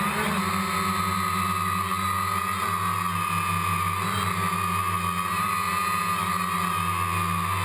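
DJI Phantom quadcopter's electric motors and propellers buzzing steadily, picked up by the GoPro riding on it inside its waterproof case. The pitch shifts about half a second in, then holds steady.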